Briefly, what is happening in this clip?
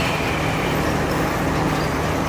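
Sawmill machinery running with a steady loud drone and hum.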